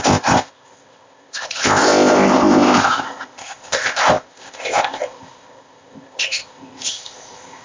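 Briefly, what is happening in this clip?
A cardboard shipping box being opened by hand: packing tape slit with a knife and pulled away, cardboard flaps handled.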